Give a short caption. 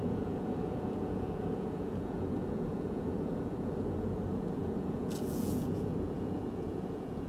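Steady low rumble of a car's road and engine noise heard inside the cabin while driving.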